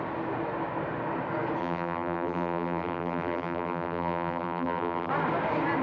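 Steady engine noise from a twin-engine passenger jet taxiing, with indistinct voices in the background.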